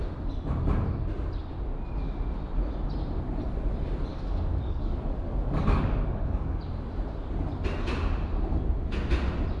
縣道156, 鹿場里, Xiluo Township - Under the highway
Under the highway, Traffic sound, sound of birds